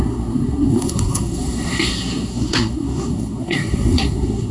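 Hard plastic graded-card slab handled in the hands, giving a few light clicks and taps, the sharpest a little past the middle and about three-quarters in, over a low steady room hum.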